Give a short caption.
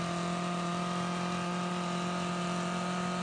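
Two-stroke carving chainsaw running at high revs, cutting into an ash trunk.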